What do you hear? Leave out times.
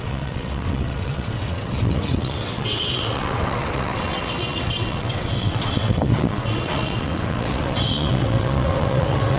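Busy street traffic heard while riding along: steady road and engine noise.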